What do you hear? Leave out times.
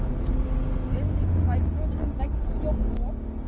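BMW rally car's engine heard from inside the cabin at stage pace: the revs climb again and again through the gears, dropping back at each shift, with a few brief lifts off the throttle.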